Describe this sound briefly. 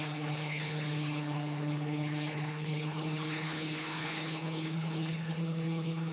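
Airbus A321 jet engine spooling up during start.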